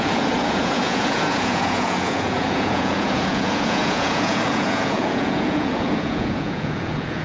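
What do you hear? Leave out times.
Class 156 diesel multiple unit.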